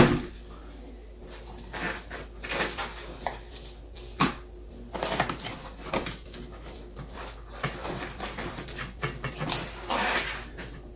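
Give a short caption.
A plastic plant pot scraping and knocking as it is pulled out of a larger outer pot and set down, with scattered taps and rustles of gloved hands working potting soil.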